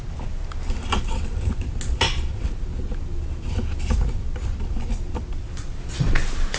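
Handling noise at a sewing table: scattered light clicks and knocks with some rustling of fabric, over a steady low hum.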